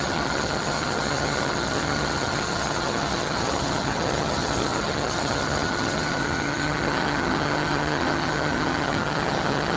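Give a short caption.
Whine of an RC plane's NTM 35-30 1400kv brushless motor and 9x6 pusher propeller over loud wind rush on the onboard camera's microphone.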